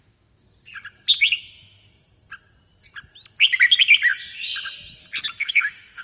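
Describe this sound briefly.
Red-whiskered bulbul singing.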